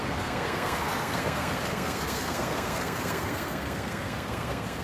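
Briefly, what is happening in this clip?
Steady road traffic noise from cars passing on an avenue, an even, continuous rush without clear single events.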